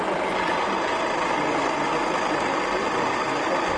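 Steady, loud roar of a gas burner firing a model steam boat's boiler as it heats up.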